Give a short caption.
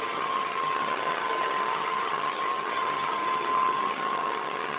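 Electric rotary sander with a foam backing pad whining steadily over a constant machine hum.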